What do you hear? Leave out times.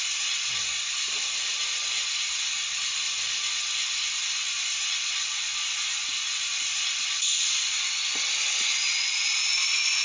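Sound decoder of a Minitrix N-scale ČD class 750 diesel locomotive model playing diesel engine sound through its tiny speaker: a thin, hissy idle.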